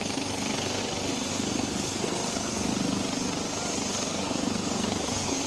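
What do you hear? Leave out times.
Helicopter sitting on the ground with its turbines and main rotor running before lift-off: a loud, steady high whine over a rapid rhythmic chop of the blades.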